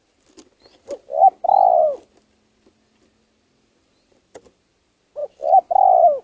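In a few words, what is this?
dove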